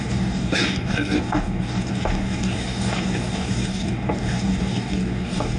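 Wooden spoon stirring and scraping a vegan chorizo and rice mixture in a stainless steel pot, with a few sharp knocks of the spoon against the pot, while the food fries in the pan.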